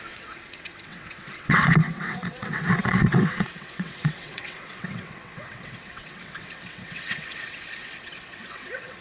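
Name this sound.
motorcycle engine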